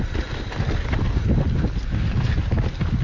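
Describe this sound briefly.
Mountain bike riding over rough trail: the frame and parts rattle and knock in an irregular run over the bumps, under heavy wind buffeting on the microphone.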